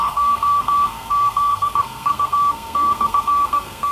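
Morse code: a single beep tone of one pitch, keyed on and off in a rhythm of short and long tones (dots and dashes).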